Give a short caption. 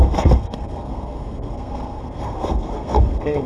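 Handling noises of fishing gear in a kayak: scattered knocks and clicks of rod, reel and hull as a fish is reeled in and unhooked, over steady low background noise.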